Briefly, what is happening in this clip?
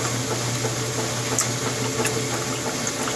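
Old top-load washing machine agitating during an empty rinse cycle. A steady motor hum runs under water sloshing and churning in the tub.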